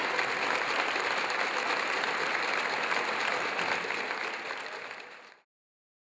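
A group of people clapping. The applause fades away and cuts off about five seconds in.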